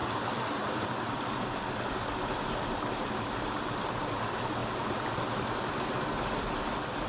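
Water of a small ditch running steadily, an even, continuous rushing noise.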